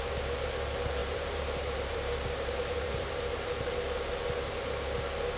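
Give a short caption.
Cessna 152's four-cylinder Lycoming engine and propeller droning steadily in the cockpit at level cruise power, a constant hum under an even wash of noise.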